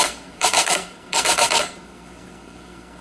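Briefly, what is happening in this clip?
Sony A77 II's shutter firing in short high-speed bursts while tracking a subject in continuous autofocus.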